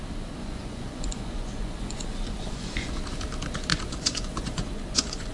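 Typing on a computer keyboard: a few isolated clicks, then a quick run of keystrokes from about halfway through as a search phrase is typed.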